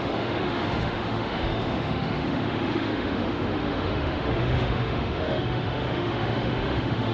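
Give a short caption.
Clyde-built EMD diesel locomotives X31, B76 and B80 running as they approach at the head of a freight train: a steady rumble with an engine hum that shifts slightly in pitch.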